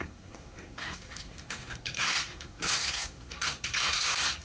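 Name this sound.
aluminium foil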